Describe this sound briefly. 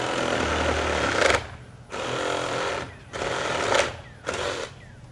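Power drill driving screws into a wooden board in a few short bursts.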